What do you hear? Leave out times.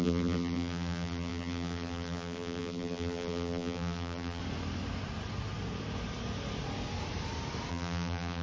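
Street traffic rumbling steadily.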